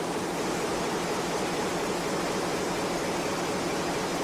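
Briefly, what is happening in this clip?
Ship's engine-room machinery running: a steady, even roar with a few faint steady whining tones over it.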